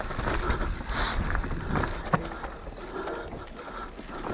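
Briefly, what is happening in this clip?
Intense Tazer MX electric mountain bike riding down a rough dirt trail: tyres rolling over dirt, roots and rock, with the chain and frame rattling and frequent knocks over bumps, and a low wind rumble on the mic.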